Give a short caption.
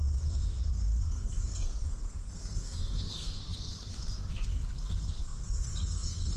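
Small birds chirping and singing in many short, quick notes, over a low rumble.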